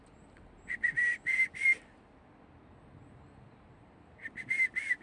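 A person whistling short, breathy notes of steady pitch, a quick group of four or five notes, then after a pause a second group near the end.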